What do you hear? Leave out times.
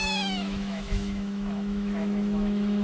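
OMPHOBBY M2 Explore RC helicopter's electric motor and rotors whining in flight: a steady hum.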